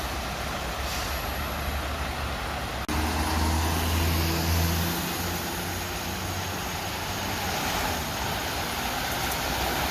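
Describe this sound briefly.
Diesel engines of Scania fire engines running at the kerb, a steady low rumble with road traffic passing.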